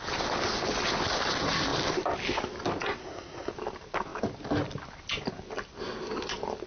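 Close-miked chewing of a mouthful of creamy carbonara spaghetti, wet and sticky. In the later half come a few sharp clicks and squelches as a fork spears a pickle. The sounds stop shortly before the end.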